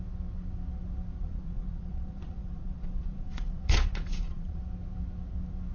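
Steady low room hum with a few faint clicks, and one sharper click about four seconds in: small makeup items and tools being handled and set down.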